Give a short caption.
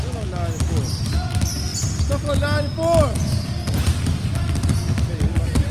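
Several basketballs being dribbled at once on a sports-hall floor, a steady, overlapping patter of bounces. Voices come and go in the background.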